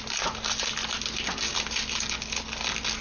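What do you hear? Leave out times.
Foil wrapper of a trading card pack crinkling and tearing as it is opened by hand, in scattered small crackles.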